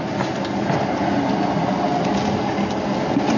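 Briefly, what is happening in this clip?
A steel saucepan being handled, with a few sharp clinks and knocks over steady background noise and some short hissing bursts.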